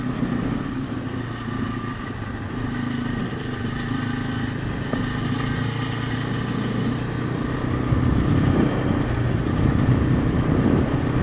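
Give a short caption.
MRF 140 RC pit bike's 140 cc single-cylinder engine running while ridden.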